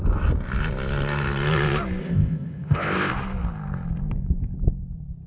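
Motocross bike engine revving, its pitch rising and falling with the throttle, over a low rumble. It is loudest in the first half and fades near the end.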